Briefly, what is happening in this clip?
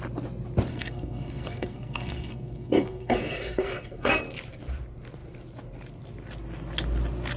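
Crispy fried chicken coating crunching as it is bitten close to the microphone.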